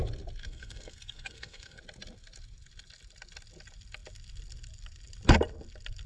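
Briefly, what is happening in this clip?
Muffled underwater water noise.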